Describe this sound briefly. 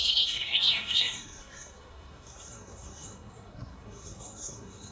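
Birds calling over a steady low background hum.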